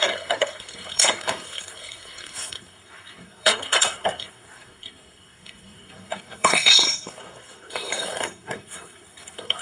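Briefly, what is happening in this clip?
Hand tools on a motorcycle's front axle and fork leg: a steel spanner and metal parts clinking and knocking at irregular intervals.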